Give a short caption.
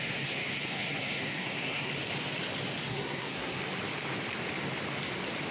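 Garden fountains running: many small water jets splashing into shallow pools, a steady rush of water.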